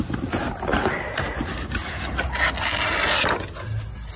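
A dog nosing into an opened cardboard gift box: cardboard scraping and rubbing with scattered clicks and rustling of the wrapped contents, busiest about two and a half to three and a half seconds in.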